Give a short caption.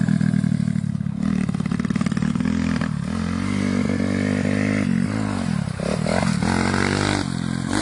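Four-stroke pit bike engine revving up and down again and again as the rider works the throttle around the track, its pitch climbing and dropping with each pull.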